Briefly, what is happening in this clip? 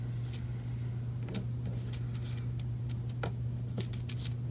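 Plastic LEGO Technic beams, pins and gear of a hand-cranked strandbeest leg linkage clicking and rattling irregularly as the leg cycles through its walking motion. A steady low hum runs underneath.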